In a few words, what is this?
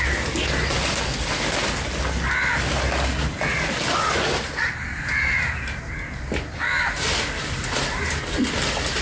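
crow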